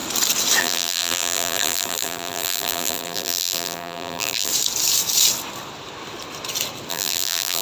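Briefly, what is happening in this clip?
Footsteps crunching and brushing through dry undergrowth: dry pine needles, grass and twigs crackling underfoot in irregular steps.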